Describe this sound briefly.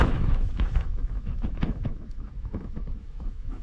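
Honeybees buzzing around an opened hive, a steady hum broken by scattered knocks and clicks as the hive is worked.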